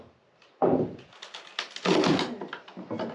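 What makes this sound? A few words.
hammer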